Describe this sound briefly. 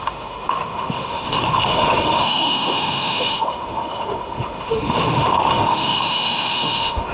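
Scuba diver breathing through a Scubapro regulator underwater.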